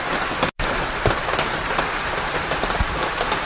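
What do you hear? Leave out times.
Steady rain falling, a dense even hiss full of small drop ticks.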